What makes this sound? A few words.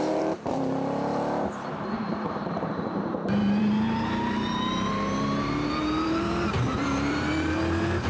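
car engine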